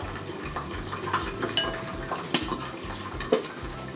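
Metal spoon clinking against a glass mixing bowl and a glass honey jar as honey is spooned out: a few sharp clinks, one of them ringing briefly about two seconds in.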